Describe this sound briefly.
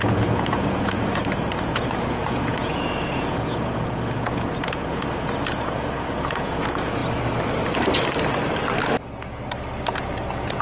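A passing car's engine hums low and steady.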